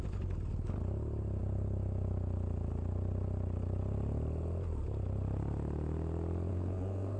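Motorcycle engine running under way, its pitch dipping about five seconds in and then rising steadily as it accelerates again.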